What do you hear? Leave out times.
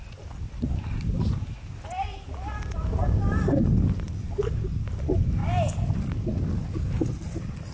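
Footfalls of people and a pack of dogs walking on a paved road, with a low rumble of movement and a few brief high-pitched calls now and then.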